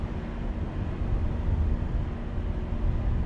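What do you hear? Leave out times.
Steady low road and engine rumble of a car being driven, with no sudden events.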